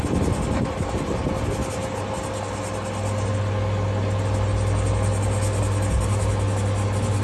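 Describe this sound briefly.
Coloured pencil scratching over sketchbook paper in three short spells of colouring, over a steady low hum.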